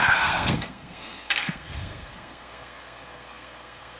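A steady airy hiss, broken near the start by a loud, rough noise lasting under a second and by a shorter, sharper one about one and a half seconds in.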